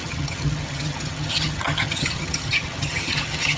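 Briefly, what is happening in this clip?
Origami paper being folded and creased by hand: scattered soft crinkles and crisp crackles.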